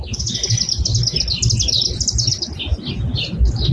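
Small birds chirping in quick runs of short high notes, busiest over the first two and a half seconds, then thinning to scattered chirps.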